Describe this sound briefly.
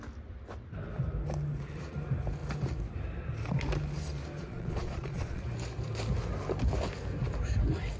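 Footsteps in dry leaf litter on a forest path, with scattered crackles of twigs and light clicks of trekking poles.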